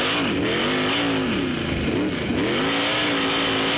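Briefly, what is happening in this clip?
Onboard sound of a dirt-track race car's engine at speed.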